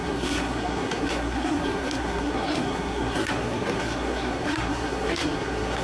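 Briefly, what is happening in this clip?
A person chewing a crunchy chip with salsa: scattered sharp crunches at irregular intervals over a steady low background hum.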